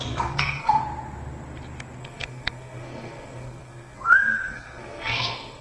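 Timneh African grey parrot vocalising: a few short calls, then a series of faint clicks, then a clear whistle about four seconds in, followed by a harsher call.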